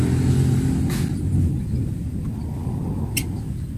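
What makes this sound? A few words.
engine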